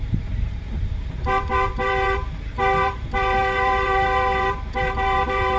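Truck horn honked to call cattle to feed: about one and a half seconds in, several short toots, then two long steady blasts of its two-note tone. A low rumble of the truck moving runs underneath.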